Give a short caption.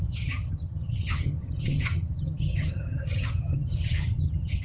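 Outdoor wildlife chirping.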